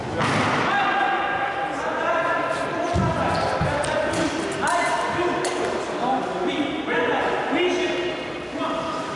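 Voices echoing in a large sports hall with some long held tones, and heavy thuds of footfalls on the wooden floor about two and a half and three and a half seconds in.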